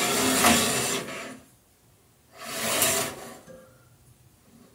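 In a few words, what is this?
bandsaw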